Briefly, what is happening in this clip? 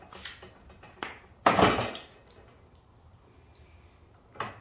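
Scattered knocks and clatters as a wet wheel and tyre are handled and turned around on a wheel stand.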